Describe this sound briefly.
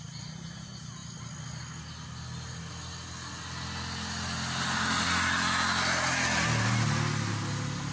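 A motor vehicle passes by.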